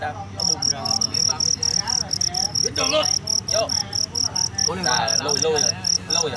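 Male fighting cricket chirping: a loud, high, evenly pulsed chirp, about four to five pulses a second, starting about half a second in.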